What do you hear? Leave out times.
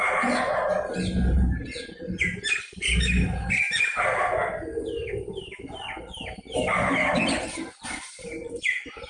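Plastic fertiliser packet crinkling and rustling in uneven bursts as it is handled and turned over.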